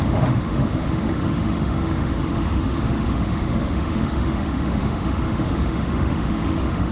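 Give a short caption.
Metrolink commuter train (EMD F59PH-hauled) running along the track: a steady, loud rumble of wheels on rails and running gear.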